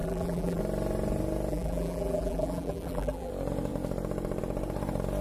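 Motorcycle engine running under way. About three seconds in, the engine note drops briefly as the throttle eases, then picks up again.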